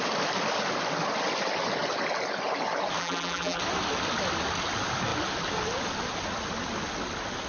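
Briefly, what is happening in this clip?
Water running over the stones of a shallow stream.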